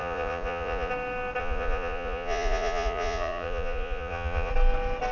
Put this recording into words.
Mechanical Horse Ride in Front of Bodega